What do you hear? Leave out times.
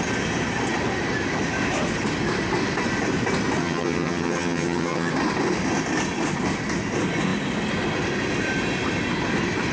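A BNSF coal train's string of aluminum coal gondolas rolling past at close range: a loud, steady rolling noise of steel wheels on the rails.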